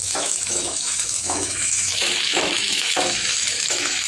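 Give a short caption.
Green chillies sizzling in hot oil in a nonstick pan, with a steady hiss that rises and falls.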